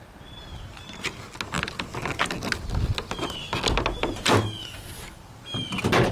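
Clicks and knocks from a pickup's tailgate and fiberglass camper shell being handled, with a louder clunk about five and a half seconds in.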